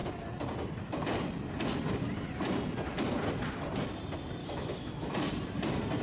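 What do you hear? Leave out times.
Indian Railways passenger coaches rolling past, their wheels clacking over the rail joints in a run of knocks, often in pairs, over a steady rumble.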